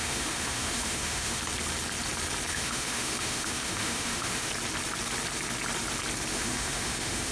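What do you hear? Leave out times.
Hot oil sizzling steadily with fine, rapid crackles as poha fritters (aval vadai), cooked on both sides, deep-fry in a pan.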